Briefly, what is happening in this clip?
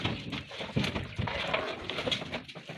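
Flat natural stone slabs being unloaded from a truck bed: a busy clatter of stone knocking, clinking and scraping on stone as slabs are lifted, slid and set down on a pile.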